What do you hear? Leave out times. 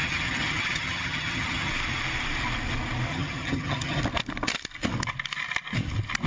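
Steady wind and road noise inside a fast-moving car.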